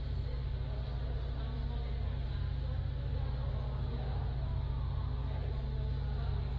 In the dock, In the visitor center, Waiting for a boat
福建省, Mainland - Taiwan Border, 4 November 2014, 12:35